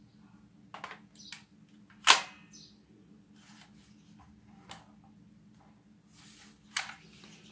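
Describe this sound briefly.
Plastic clicks and knocks from a toy AK-47 gel-ball blaster being handled as its curved plastic magazine is fitted.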